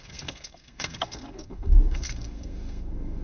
Soundscapes > Indoors
Interior POV of automatic diesel saloon car, 2011, quiet engine. Driver unlocks the car, enters the vehicle, starts the car and drives around town (Aylesbury) with pot holes, speed humps, stops at traffic lights etcetera before stopping and turning off the engine. Driver then exits the vehicle and locks the car.